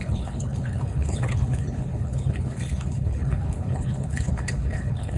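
A cat crunching dry kibble from a bowl: irregular crisp crunches over a steady low rumble.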